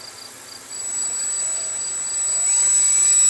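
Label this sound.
RC airplane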